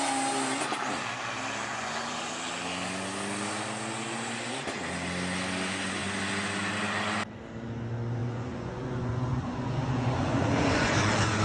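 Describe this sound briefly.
Diesel drag-racing trucks launching hard and accelerating down the strip, their engines climbing in pitch through repeated gear changes.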